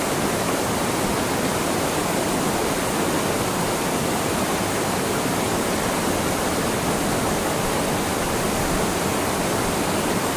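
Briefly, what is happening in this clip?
Steady rush of a rocky forest river's flowing water, an even hiss with no change in level, with a few faint ticks here and there.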